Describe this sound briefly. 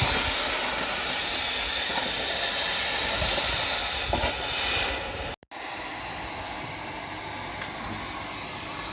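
Gas cutting torch hissing steadily as it cuts up the steel trolleybus body.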